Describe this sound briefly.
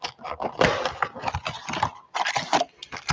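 A Donruss Optic football card blaster box being opened and its foil card packs torn open by hand: irregular crackling and tearing of cardboard and wrapper.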